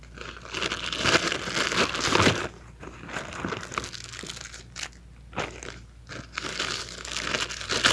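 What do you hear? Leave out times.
Plastic wrapping and a plastic bag being handled and crumpled: irregular crinkling and rustling.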